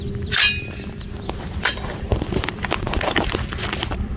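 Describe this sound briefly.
Scattered metallic clicks and clacks of a Sig Sauer 716i AR-10 rifle being handled as a magazine is seated and the rifle is readied.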